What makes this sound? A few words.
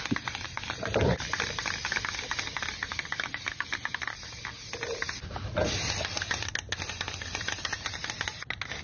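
spray paint can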